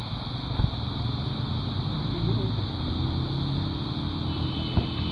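A low engine-like rumble with a faint drone that rises slowly in pitch in the second half. Two sharp knocks come through it, about half a second in and again near the end.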